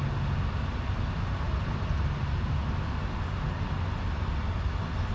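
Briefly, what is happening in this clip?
Steady low outdoor rumble with a faint hiss over it, unchanging throughout.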